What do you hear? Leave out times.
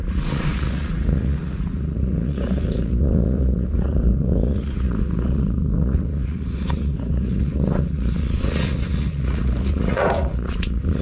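Domestic cats purring in a low, continuous, fast-pulsing rumble, with a few light rustles.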